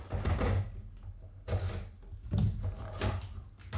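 A small cardboard box being handled on a tabletop: several knocks and scrapes as it is pulled over and its flap lid opened, with hard plastic graded-card slabs shifted inside it.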